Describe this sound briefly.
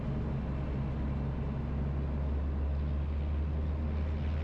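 ProStar semi truck's diesel engine running steadily under way, heard from inside the cab with road noise. Its low drone shifts in pitch now and then.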